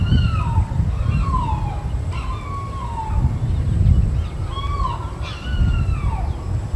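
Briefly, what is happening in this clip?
Dogs whining.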